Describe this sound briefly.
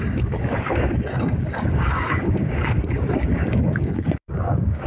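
Strong wind buffeting the microphone, with rough waves splashing around a small outrigger boat.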